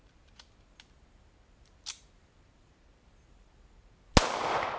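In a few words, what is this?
pistol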